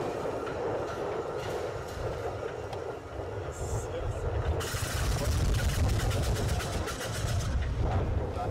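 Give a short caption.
Napier Sabre H-24 aircraft engine during a ground startup, running loud with a dense low rumble.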